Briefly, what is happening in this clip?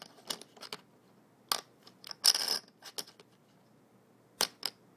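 Poker chips shuffled by hand.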